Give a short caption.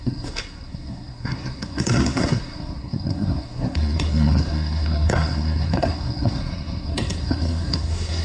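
Small metal clicks and clinks as the Hydra-Matic inner valve body is handled and fitted together by hand.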